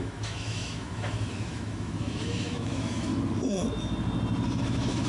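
Hands rubbing and working on a man's neck and shoulders over a steady low engine-like hum. There is a short swooping sound about three and a half seconds in, fast pulsing after it, and a single sharp crack near the end.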